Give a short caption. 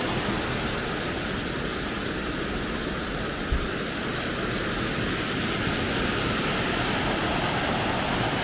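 Steady rushing of a waterfall.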